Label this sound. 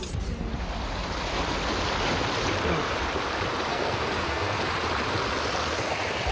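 stream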